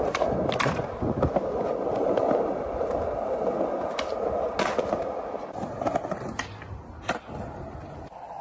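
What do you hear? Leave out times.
Skateboards being ridden and trick-landed on concrete: repeated sharp clacks of tails popping and boards slapping down.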